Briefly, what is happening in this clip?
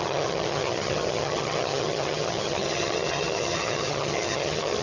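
Electric commuter train pulling out and running past along the platform, wheels clacking over the rail joints.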